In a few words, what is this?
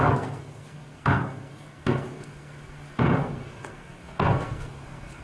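basketball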